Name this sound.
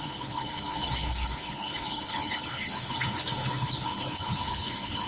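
room noise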